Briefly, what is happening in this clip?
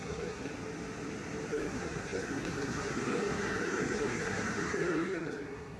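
South Western Railway Class 450 Desiro electric multiple unit pulling out past the platform.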